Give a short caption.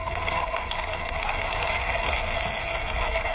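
BMW R1200GS Adventure motorcycle's boxer twin engine running while riding a dirt road, with a dense patter of small ticks over a steady drone.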